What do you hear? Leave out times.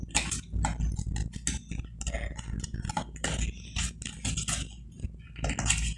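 Paper rustling and crinkling in irregular short crackles as it is folded and creased by hand.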